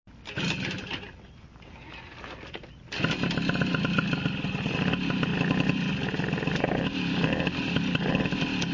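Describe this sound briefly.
Tomos A35 50cc two-stroke moped engine with a Tecno Bullet exhaust starting.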